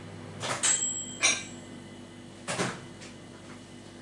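A steady hum from an appliance heating milk cuts off under a second in. A few sharp clicks and knocks follow, one with a brief high ringing tone, and another knock comes near three seconds.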